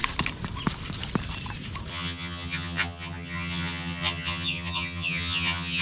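A bird calling in a quick run of about ten short, high chirps, each falling in pitch, starting about four and a half seconds in, over scattered small clicks and knocks.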